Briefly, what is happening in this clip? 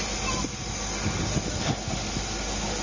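Steam hissing steadily from the standing steam tank locomotive 75 1118, an even high hiss.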